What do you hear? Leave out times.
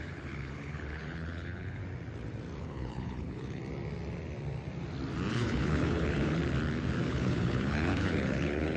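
Several pit bike engines revving up and down as the bikes ride the dirt track, their pitch rising and falling over and over.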